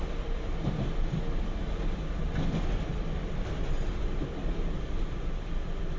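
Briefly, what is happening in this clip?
Cabin running sound of a JR Hokkaido 721 series electric multiple unit under way: a steady low rumble of wheels on rail.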